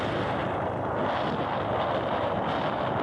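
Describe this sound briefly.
Motorcycle riding along at steady speed, engine running under a rush of wind over the microphone.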